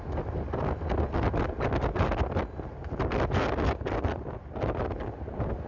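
Wind buffeting the microphone: an uneven, gusting rush with a heavy low rumble.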